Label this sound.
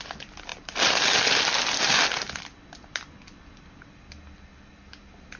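plastic packaging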